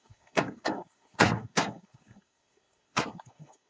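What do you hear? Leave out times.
Chalk knocking against a blackboard as digits are written: quick clusters of sharp taps with short pauses between them.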